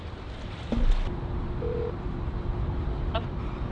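A phone call on the line: a faint steady phone tone over outdoor background noise. It is preceded by a bump about a second in.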